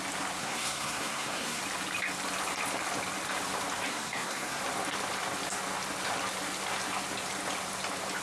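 A full batch of marinated chicken pieces deep-frying in a pot of oil on lowered heat: a steady crackling sizzle with scattered small pops.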